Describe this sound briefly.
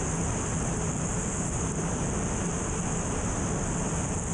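Steady rush of wind over a camera mounted outside a single-engine turboprop airplane in cruise, with the propeller's constant low drone underneath.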